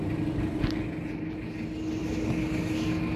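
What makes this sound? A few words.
machine hum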